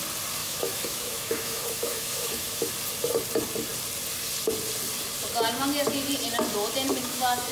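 A wooden spatula stirring and scraping frying onion-and-spice masala with fresh tomato slices in a nonstick pot, in irregular strokes over a steady sizzle.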